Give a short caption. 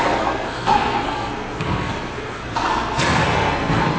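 Racquetball shots in an enclosed court.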